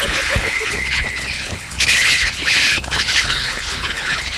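Vultures squabbling, squawking and hissing, with a louder, noisier flurry about two seconds in. A short run of quick spotted hyena giggles right at the start.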